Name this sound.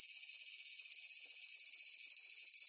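cicada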